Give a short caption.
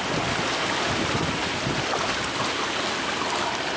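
Wind buffeting the microphone over the steady rush of sea water past the hull of a sailing yacht under way.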